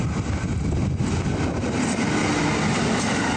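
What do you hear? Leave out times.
Track-measurement rail car running along the line with its engine and wheels rumbling on the rails. Its horn sounds in long, wavering blasts.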